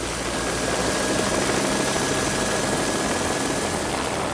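Helicopter taking off, heard from inside its open, doorless cabin: steady turbine whine and rotor beat, growing louder about a second in as it lifts off.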